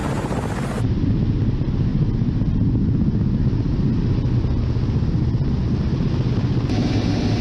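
Attack helicopter's rotors and turbine engines droning steadily with a low, even rumble. It is heard first from outside as the helicopter passes overhead, then from inside the cockpit about a second in, where the sound turns duller.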